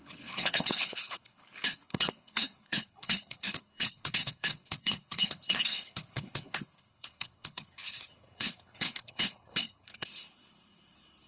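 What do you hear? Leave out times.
Hand hammer striking hot iron rods on a steel anvil.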